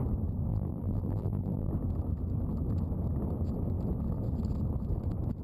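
Mountain bike riding along a dirt road: a steady low rumble of wind on the camera microphone and tyres rolling over the dirt, with small clicks and rattles from the bike.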